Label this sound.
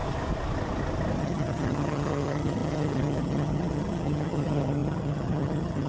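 truck engine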